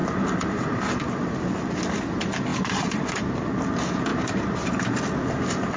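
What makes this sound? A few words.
plastic lid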